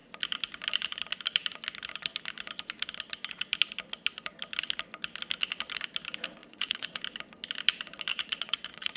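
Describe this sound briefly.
Continuous typing on a Bear 65% Ergo gasket-mount mechanical keyboard with lubed Alpaca V2 linear switches on an FR-4 plate, no plate or case foam, and double-shot ABS keycaps. A dense, steady stream of key clacks with a few louder strikes.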